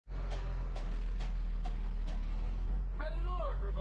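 Tractor engine idling heard from inside the cab, a steady low hum, with a light tick repeating about twice a second for the first couple of seconds. A man's voice starts near the end.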